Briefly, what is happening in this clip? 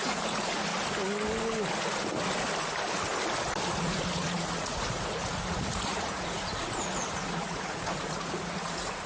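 Shallow river current rippling and rushing around an inflatable stand-up paddleboard as it is paddled downstream, with paddle strokes in the water. A few sharp knocks.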